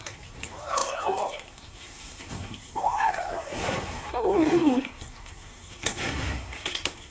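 Kitten meowing repeatedly while eating: a few short calls, the later ones falling in pitch.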